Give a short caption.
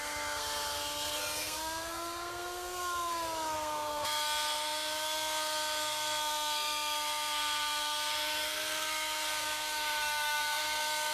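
An electric power tool's motor running steadily with a high whine.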